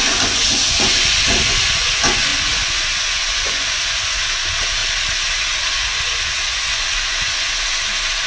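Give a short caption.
Mutton pieces and onions sizzling in hot oil in a black kadhai, turned over with a steel spatula.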